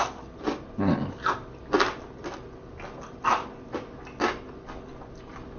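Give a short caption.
Close-up biting and chewing of crunchy fried chicken coated in sweet chili sauce.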